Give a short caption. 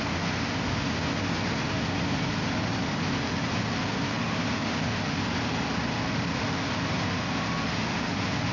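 Steady low mechanical rumble.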